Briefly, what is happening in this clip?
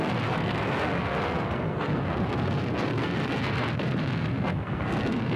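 Artillery and mortar barrage: a loud, continuous rumble of shell bursts running together.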